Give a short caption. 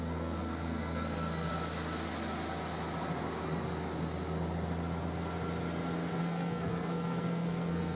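Diesel multiple-unit passenger train running past and away along the platform.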